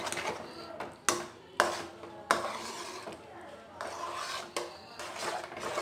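A spoon stirring thick, sticky cornflour halwa in a metal pan, scraping around the pan, with several sharp knocks as the spoon hits its sides.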